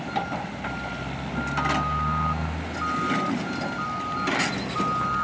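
Backup alarms of heavy construction vehicles beeping: two alarms at slightly different pitches, each sounding about once a second and overlapping, over the steady low running of diesel engines. A sharp clank sounds about one and a half seconds in and a louder one near the end.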